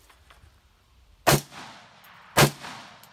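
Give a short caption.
Gunshots: about a dozen sharp reports at irregular intervals, some in quick pairs, each trailing a short echo.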